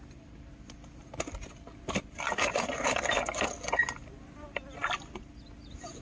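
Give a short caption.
Handling noise as a freshly caught fish is worked off the hook by hand over a nylon net.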